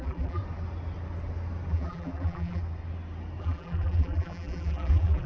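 Steady low outdoor rumble that swells slightly about halfway through.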